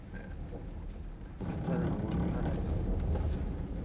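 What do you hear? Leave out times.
Strong typhoon wind buffeting a caravan.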